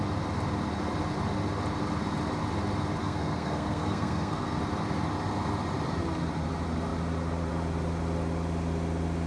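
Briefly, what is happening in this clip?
Kubota GR2110 lawn tractor's diesel engine running steadily.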